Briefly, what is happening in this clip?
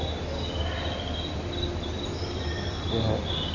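Repeated high, insect-like chirping trills over a steady low hum.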